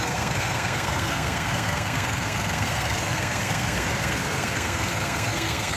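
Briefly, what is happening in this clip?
Tractor and truck engines running in a road blockade, a steady rumble throughout.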